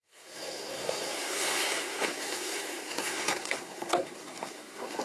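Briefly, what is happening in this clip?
Handling and rustling inside a caravan over a steady faint hum.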